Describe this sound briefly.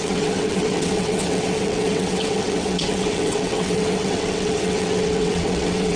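Steady hum of a household appliance running, with a few faint clicks scattered through it as a person eats with her fingers.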